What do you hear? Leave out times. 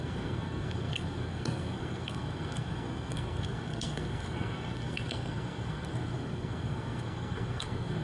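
Chewing and wet mouth sounds of someone eating, with a few sharp clicks of a metal fork against a plate, over a steady low hum.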